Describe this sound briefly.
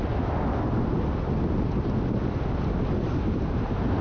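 Steady wind rush on the microphone of a camera mounted outside a moving car, mixed with the car's road noise.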